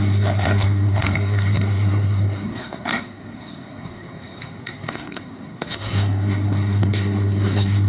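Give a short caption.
Light clicks and rustles of small objects and plastic packaging being handled.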